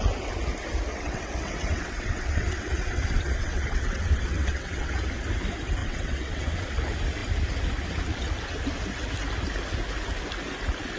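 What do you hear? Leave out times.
Small, shallow forest stream running over stones and a little cascade: a steady rush of water.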